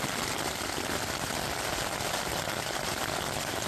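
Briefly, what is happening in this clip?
Rain pattering steadily on a tent's nylon fly, a dense hiss of fine drops.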